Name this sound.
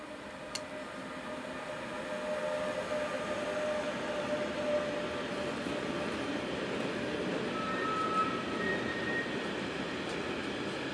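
freight train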